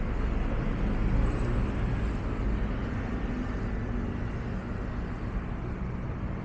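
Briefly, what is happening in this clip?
Road traffic on a city street: a steady hum of passing cars.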